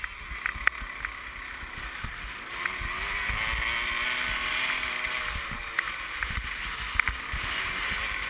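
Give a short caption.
Motocross bike engine heard from a helmet camera, revving up and falling back again and again as it rides a rough dirt track. Wind buffets the microphone, with frequent short knocks from the bumps.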